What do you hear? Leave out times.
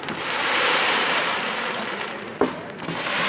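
Fireworks display.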